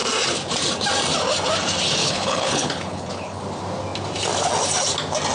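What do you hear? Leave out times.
Plastic tire levers prying a knobby mountain-bike tire's bead off an aluminium rim, the rubber scraping and rubbing against the rim with now and then a sharp click.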